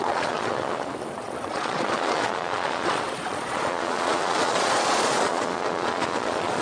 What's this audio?
Soundscapes > Nature
Ocean Pier - Sloshing Water, Salt Spray
Waves breaking against a concrete pier. Recorded with a Zoom H2n in 4 channel surround mode
beach, breaking, breaking-waves, coast, coastal, crashing, lapping, ocean, pier, relaxing, sea, sea-shore, seashore, seaside, shore, splash, splashing, spray, surf, tide, water, wave, waves